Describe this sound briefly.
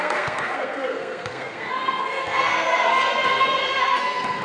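Basketball dribbled on an indoor court.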